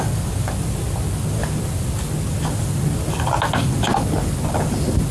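A few faint clicks, then a short cluster of sharper clicks about three and a half seconds in: a mains plug being handled and pushed into a power-strip socket.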